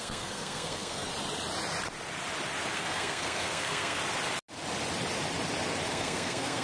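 Stream water pouring over a small concrete check dam spillway and cascading onto rocks: a steady rushing. The sound cuts out for an instant about four and a half seconds in.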